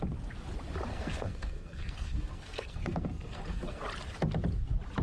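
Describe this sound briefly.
Sea kayak paddling: a double-bladed paddle dips and splashes into calm sea water in repeated, irregular strokes, with wind rumbling on the microphone.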